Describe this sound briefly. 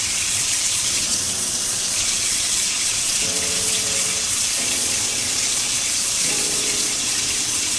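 Kitchen sink tap running steadily while hands are washed after handling raw meat.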